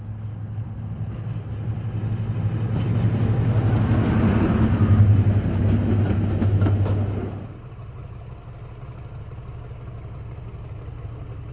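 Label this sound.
diesel train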